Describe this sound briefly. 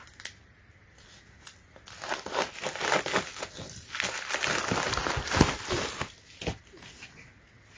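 A plastic bubble mailer being cut open with scissors and handled, its plastic rustling and crinkling in long stretches as the contents are pulled out. A few sharp clicks and taps come in between.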